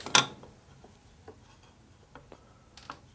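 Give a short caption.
A precision machinist's level being handled on a cast-iron lathe bed.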